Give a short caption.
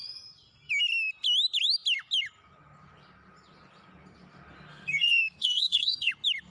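Oriental magpie-robin singing.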